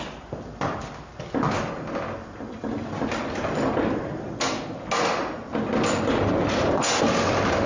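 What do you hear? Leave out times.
A horse working its stall door open: repeated rattles, knocks and bangs of the door against its frame.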